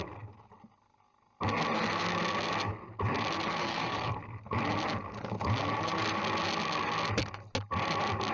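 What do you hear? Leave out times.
High-speed RC boat's motor whining, with water hissing and splashing, heard from a camera mounted on the boat.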